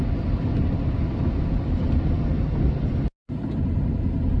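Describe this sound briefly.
Steady low rumble of road and engine noise from a vehicle driving on a snow-packed highway, heard from inside the vehicle.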